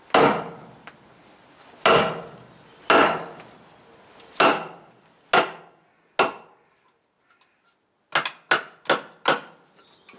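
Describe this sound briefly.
A wooden club striking the back of a steel froe blade to drive it down into a birch log and rive off a board.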